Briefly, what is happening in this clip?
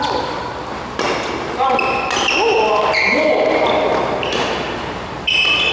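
Badminton play in a large hall: sharp racket strikes on the shuttlecock and footfalls on the court, repeated irregularly through a rally and ringing in the room, with players' voices between shots.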